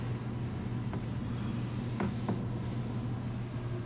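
Steady low hum of a cruise ship's onboard machinery heard inside a cabin, with a few faint clicks around the middle.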